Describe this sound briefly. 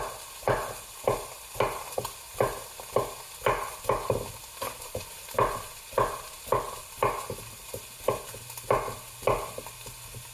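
Tosa nakiri knife chopping carrots on a wooden cutting board.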